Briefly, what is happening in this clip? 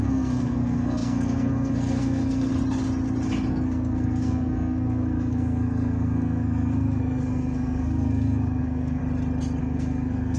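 Diesel engine of an Alexander Dennis single-deck bus, heard from inside the passenger cabin as the bus drives along.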